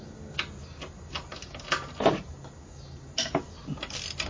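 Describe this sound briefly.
Hand tool clicking and clinking on metal as the pressure washer pump's mounting bolts are loosened, in scattered short taps with a run of quicker clicks.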